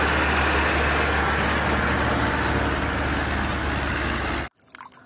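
Farm tractor diesel engine running as the tractor drives, a loud steady sound with a deep low hum underneath. It cuts off suddenly near the end.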